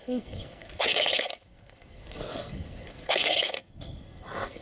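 Two short bursts of rapid full-auto airsoft gun fire: one about a second in, the other just past three seconds, each lasting about half a second.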